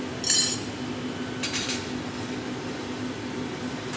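Steady low hum of the hot-shop furnaces with two brief, high metallic sounds from glassworking tools; the first, about half a second in, is the louder.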